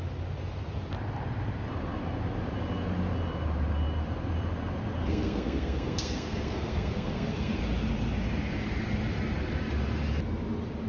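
Street traffic with a city bus's engine rumbling steadily. About halfway through, a loud hiss of the bus's air brakes sets in with a sharp burst and lasts several seconds.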